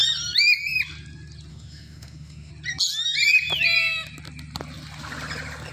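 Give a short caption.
A flock of lories screeching: shrill, harsh calls in three quick clusters of several calls each, with quieter gaps between.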